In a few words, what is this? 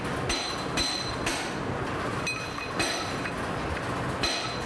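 hammer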